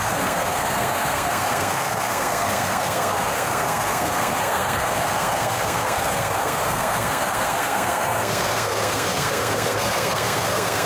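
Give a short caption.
Water of the Fountain of the Four Rivers cascading from the travertine rock into its stone basin.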